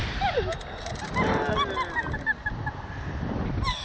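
A rider's high-pitched shrieking laughter: a falling squeal early on, then a quick run of short squeaks. Low, rumbling wind noise runs underneath.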